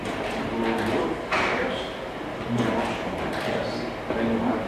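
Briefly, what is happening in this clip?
Indistinct voices of several people talking in a room, with no clear words.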